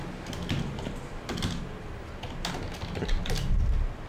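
Typing on a computer keyboard: scattered key clicks at an uneven pace, with a heavier low knock near the end.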